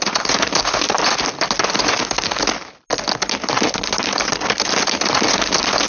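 A dense run of fine crackling clicks at a low level, breaking off into silence for a moment about two and a half seconds in before resuming.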